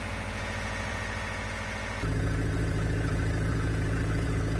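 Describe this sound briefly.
Yanmar inboard marine diesel engine running, mostly at idle. Its note changes several times.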